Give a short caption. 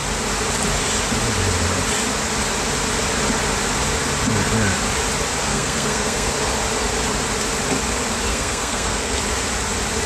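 Honey bees buzzing steadily over an open hive, a continuous hum.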